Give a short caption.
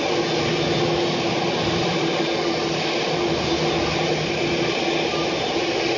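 Boeing 787-8's GEnx-1B turbofan engines running at idle as the airliner taxis in: a steady, even rush with a constant hum tone running through it.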